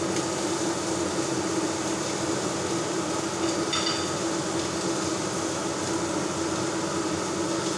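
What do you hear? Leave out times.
Shrimp and fish frying in oil in a pan, a steady sizzle over a constant low hum.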